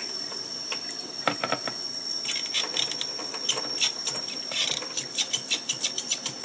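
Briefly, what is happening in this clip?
Kitchen tap running into a plastic water bottle held under it in a stainless steel sink. The rush of water swells and eases as the bottle is moved.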